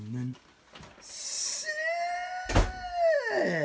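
A person's voice in a long, high-pitched falsetto exclamation that slides down in pitch near the end, after a shorter low held sound at the start, with a single sharp knock, likely a door, partway through.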